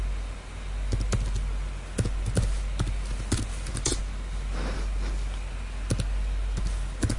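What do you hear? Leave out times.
Computer keyboard typing in short bursts of keystrokes with pauses between, over a low hum.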